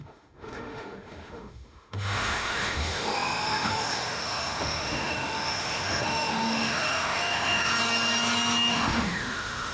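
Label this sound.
vacuum cleaner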